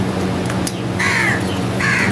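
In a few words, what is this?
crow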